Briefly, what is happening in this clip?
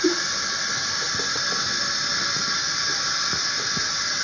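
Thin stream of water running from a tap into a bathroom washbasin, a steady hiss.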